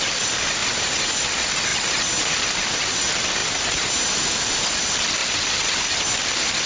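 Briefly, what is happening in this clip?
Shapeoko XXL CNC router cutting Baltic birch plywood, its palm-router spindle running steadily with the dust-collection hose drawing off the chips. A loud, even hiss with a steady high whine over it.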